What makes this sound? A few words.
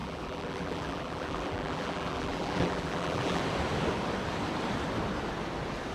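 ocean waves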